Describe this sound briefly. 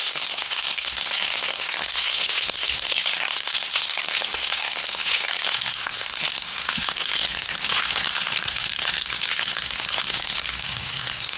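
Thick wagyu steak sizzling in a hot oiled frying pan.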